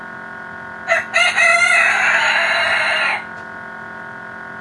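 A rooster crowing once, starting about half a second in: two short notes, then a long held note of about two seconds that cuts off sharply. A steady hum runs underneath.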